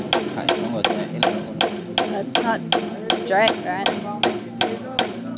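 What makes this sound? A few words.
hammer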